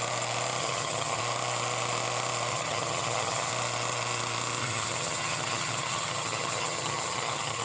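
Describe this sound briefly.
Small two-stroke glow-fuel engine of a DeAgostini Ferrari F2007 radio-controlled car running steadily with no load on the bench during its break-in run, holding one even speed.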